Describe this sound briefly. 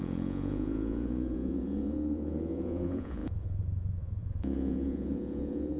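Kawasaki Z900's inline-four with an aftermarket Arrow exhaust, ridden at low speed.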